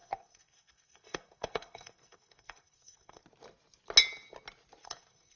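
Glass jars and bottles clinking and knocking as hands grope along pantry shelves, picking them up and setting them down. One sharp glass clink about four seconds in rings briefly.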